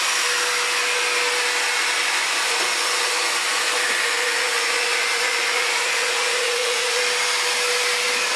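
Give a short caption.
Upright bagless vacuum cleaner running steadily with a steady whine, switched on as a test after its clogged hose was cleared.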